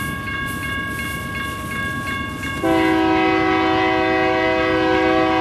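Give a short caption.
Air horn of an approaching Union Pacific freight locomotive sounding two long blasts.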